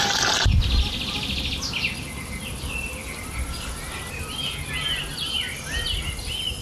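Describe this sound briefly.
Small birds chirping and twittering outdoors.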